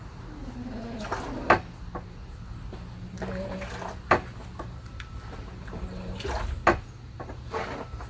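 A person performing a taekwondo poomsae makes three short, sharp sounds with the movements, about two and a half seconds apart, over a faint steady hum.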